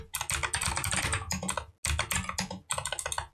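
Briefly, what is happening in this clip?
Typing on a computer keyboard: fast runs of keystrokes broken by a few short pauses.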